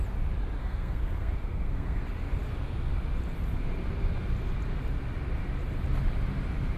Fushun St., Taipei City - Walking in the small streets
MRT train sounds, Traffic Sound, Walking in the small streets, Binaural recordings, Zoom H4n+ Soundman OKM II